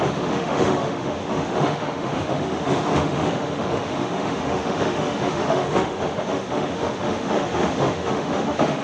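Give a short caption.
Heavy construction machinery running steadily: an engine drone under a dense, rapid clatter that keeps on without a break.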